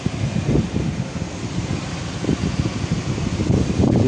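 Wind buffeting a phone's microphone: an irregular low rumble over a steady outdoor noise.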